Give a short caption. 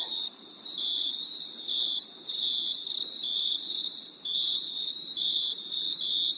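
Cricket chirping.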